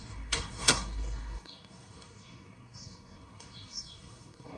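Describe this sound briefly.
Split firewood knocking and clattering as logs are fed into a metal wood-burning stove.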